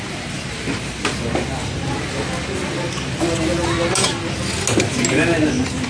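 Indistinct voices talking in the background, with a few sharp metallic clicks from hands working at a motorcycle's rear brake pedal linkage, the loudest about four seconds in.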